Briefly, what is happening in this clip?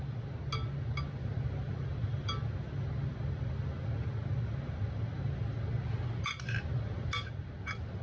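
Kitchen prep sounds over a steady low hum. A knife taps now and then on a plastic cutting board while dicing ham.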